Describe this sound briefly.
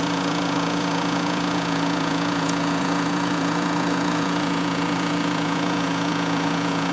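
Aquarium pump humming steadily: a few fixed low tones over a constant hiss, with no change in level.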